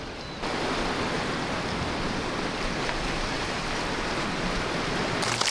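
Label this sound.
sea waves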